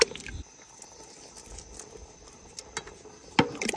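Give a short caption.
A cooking spoon mashes soft cooked pumpkin and rice in a pot.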